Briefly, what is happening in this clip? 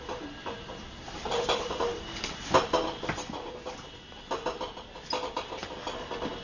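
Small two-door refrigerator being tipped and hoisted by hand: irregular knocks and clatter from its metal cabinet.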